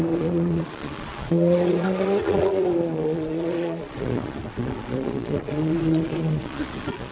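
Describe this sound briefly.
Audi A4's turbocharged four-cylinder engine heard from inside the cabin under hard acceleration, its note climbing in pitch and dropping back at each gear step, over and over.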